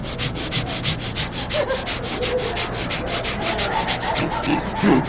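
A man straining into a microphone through clenched teeth: a shaky hiss pulsing about nine times a second, with a few faint strained groans, acting out the effort of pushing a heavy bar overhead.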